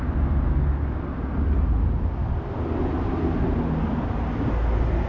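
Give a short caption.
Road traffic on a narrow town street.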